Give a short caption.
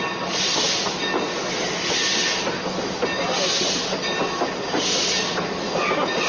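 Steam locomotive No. 30, a 2-8-2 Mikado, chuffing with its exhaust, heard from a passenger car down the train. The beats come steadily closer together as the train picks up speed, over the rumble of the cars rolling on the rails.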